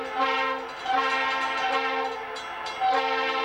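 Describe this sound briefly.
A diesel freight locomotive's air horn sounds a steady multi-note chord.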